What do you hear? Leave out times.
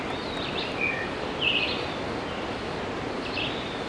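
Small birds chirping.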